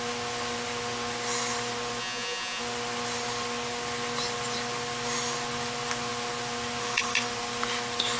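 A steady electrical hum of several even tones from a glitching audio recording, with the voice dropped out. Two sharp clicks come close together about seven seconds in.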